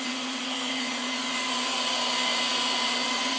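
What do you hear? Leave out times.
Milagrow Sea Gull robot vacuum cleaner running: a steady motor hum over a whirring hiss.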